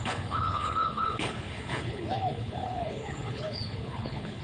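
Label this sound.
zebra dove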